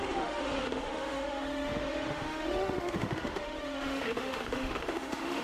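A steady motor-like whine held at one pitch, with a few sharp clicks and faint distant shouts.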